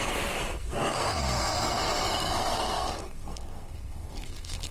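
A man breathing out audibly while held in a deep forward spinal stretch: a short breath, then a louder, longer breath of about two seconds starting about a second in.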